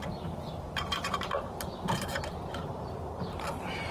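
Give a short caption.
Knife blade scraping and clicking against the rim of a tin can lid as it is sawed and levered around the can, in irregular short metallic clicks and scrapes.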